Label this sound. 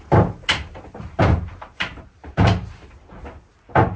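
knocking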